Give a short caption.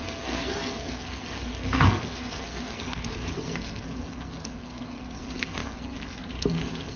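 Chicken and sliced peppers frying gently in a metal pot, stirred with a wooden spoon, with a few soft knocks of the spoon against the pot. A faint steady hum runs underneath.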